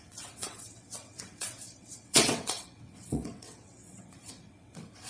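Tarot cards being shuffled by hand: a quick run of card clicks, several a second, with a louder snap about two and a half seconds in.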